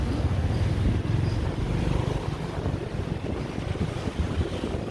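Wind buffeting the phone's microphone on a moving motor scooter, with the low rumble of the ride and street traffic underneath; the buffeting is heaviest in the first couple of seconds, then eases a little.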